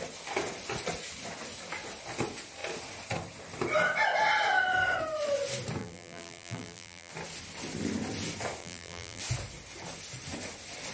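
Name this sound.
rooster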